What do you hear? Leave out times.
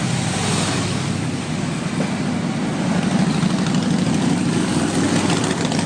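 A procession of large touring motorcycles riding past one after another, their engines running in a continuous low drone that swells each time a bike goes by.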